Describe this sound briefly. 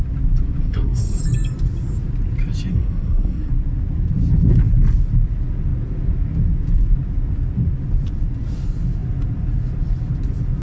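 Steady low road and engine rumble heard inside the cabin of a moving car, with a few brief high-pitched squeaks or clicks along the way.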